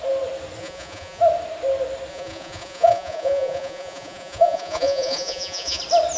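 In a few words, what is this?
cuckoo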